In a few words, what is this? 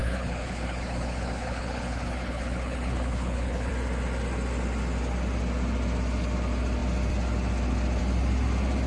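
skid steer engine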